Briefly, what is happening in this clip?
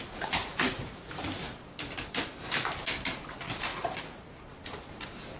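A yellow Labrador and a white German Shepherd scrabbling on a tile floor and snapping at soap bubbles: claws clicking and skidding and jaws snapping, in irregular sharp clicks and scuffles.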